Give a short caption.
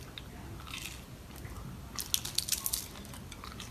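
A person biting into a quesadilla.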